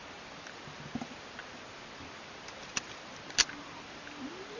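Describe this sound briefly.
Scattered sharp metal clicks and clinks of a mechanical fuel pump being handled and fitted onto the side of a Skoda 105 engine block, over a faint steady hiss.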